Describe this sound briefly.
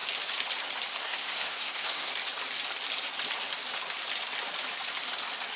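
Small waterfall trickling off a rock ledge and splashing onto stones below: a steady, unbroken splashing.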